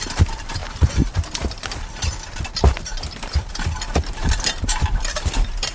horse steps and chain
Close up of loud horse steps on a forest soil, the a few steps on a road. Rattling of metalic chains.
Frane, jan 2023.
recorded with Shoeps CMC6 MK41
recorded on Sounddevice mixpre6